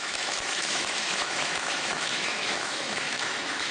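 Audience applauding, starting suddenly and tailing off near the end.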